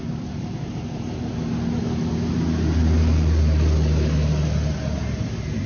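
A low engine hum that swells over a few seconds and then fades, as of a motor vehicle passing by.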